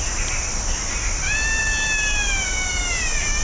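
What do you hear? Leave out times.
Night forest ambience: a steady, high-pitched insect chorus.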